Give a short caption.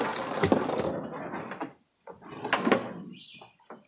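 Pressure washer's high-pressure hose being pulled in and coiled by hand, rubbing and dragging over wooden deck boards in two rushes, each with a sharp knock. Short high chirps sound in between.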